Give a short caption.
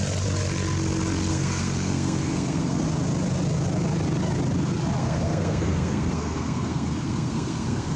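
A motor engine running steadily and loudly, with a low hum.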